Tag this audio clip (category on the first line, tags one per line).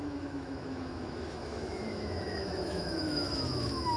Sound effects > Vehicles
vehicle
tram
transportation